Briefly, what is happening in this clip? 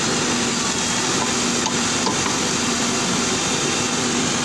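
JCB backhoe loader's diesel engine running steadily as the backhoe arm digs.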